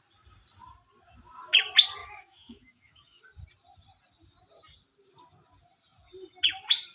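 White-throated fantail calling: a run of short, high, downward-slurred notes, with two louder, sharper calls about one and a half seconds in and again near the end.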